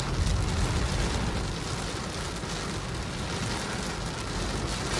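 Torrential rain pelting a car's windshield and roof, heard from inside the car: a dense, steady hiss over a low rumble.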